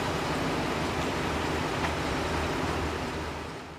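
Road and engine noise inside a moving vehicle's cabin: a steady low rumble with a hiss of road noise, fading out over the last second.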